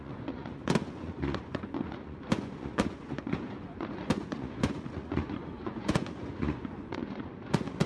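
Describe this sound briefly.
Fireworks display: aerial shells bursting one after another, a dense, irregular run of sharp bangs and pops over a steady low background.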